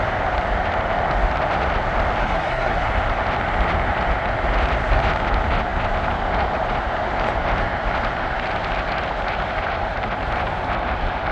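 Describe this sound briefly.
Steady road and wind noise of a moving car, heard from inside the car.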